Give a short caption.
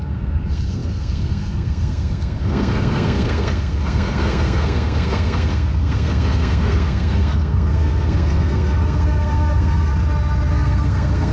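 A BNSF diesel freight locomotive passing close by.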